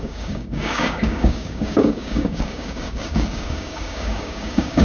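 Cardboard box being opened: flaps and packaging rubbing and scraping against each other, with a couple of sharp knocks.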